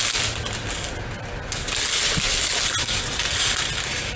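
Thin clear plastic bags crinkling as they are handled, in bursts with a short lull between them. They are diamond-painting packaging holding rhinestone drills.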